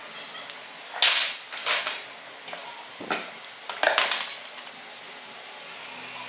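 Allen key and bolt clinking and scraping on a welding cable's lug terminal as the bolt is worked by hand. A handful of short metallic clicks and rattles, the loudest two about a second and a half and one and a half seconds in, with further ones near the middle.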